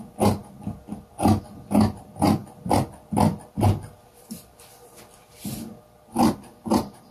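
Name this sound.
scissors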